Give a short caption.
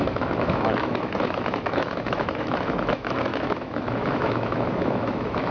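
Railway station platform noise.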